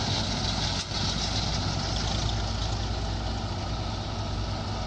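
Combine harvester and a Swaraj 744 4x4 tractor running together, a steady engine drone with the combine's threshing machinery working.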